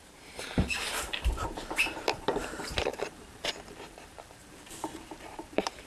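Handling noise close to the microphone: a few seconds of rustling, scratching and small clicks starting about half a second in, then one sharp knock near the end.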